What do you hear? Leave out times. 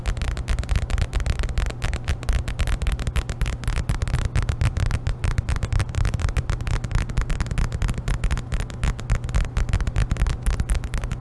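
Long nail-ring tips tapping and scratching rapidly on a stack of printed card packets held right against the microphone: a dense, continuous patter of fast, crisp clicks.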